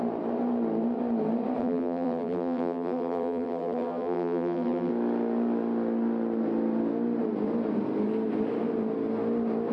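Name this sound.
diesel truck engine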